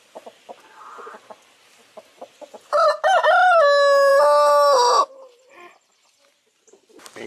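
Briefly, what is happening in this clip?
A rooster crowing over and over.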